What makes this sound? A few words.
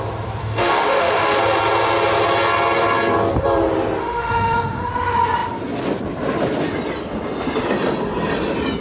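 train horn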